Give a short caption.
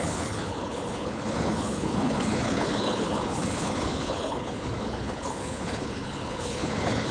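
Double-stack intermodal freight train's well cars rolling past fast and close: a steady loud rush of steel wheels on the rails with irregular clattering clicks.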